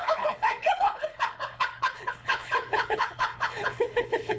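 A voice cackling in a long run of quick, high-pitched laughing syllables, a villain's gloating laugh.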